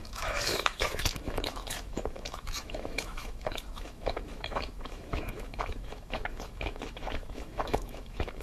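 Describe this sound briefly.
A person biting into and chewing a crispy browned piece of food close to a clip-on microphone: repeated sharp crunches and wet chewing sounds throughout.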